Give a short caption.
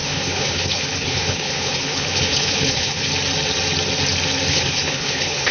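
Chicken ham pieces sizzling in a frying pan over a gas burner.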